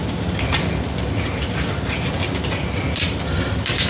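Twist cap being unscrewed from a small bottle of sparkling wine: a few sharp, faint clicks, the clearest about three and four seconds in.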